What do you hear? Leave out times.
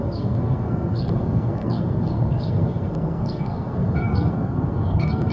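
Outdoor breeze with steady low wind noise.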